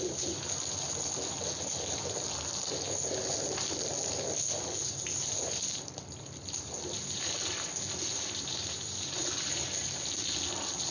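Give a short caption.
A jet of water spraying and splashing onto a soapy rug and the tile floor around it, rinsing out the foam.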